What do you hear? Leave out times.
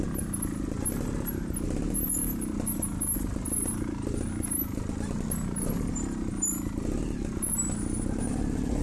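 Trials motorcycle engine running under load, revving up and dropping back repeatedly as it is ridden over dirt and rocks.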